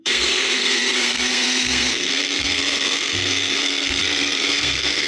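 Electric mixer grinder running its small dry-grinding jar, blades whirring steadily as they grind cashews, semolina, desiccated coconut and green cardamom into powder. It stops for a moment just after the start and dips briefly near the end.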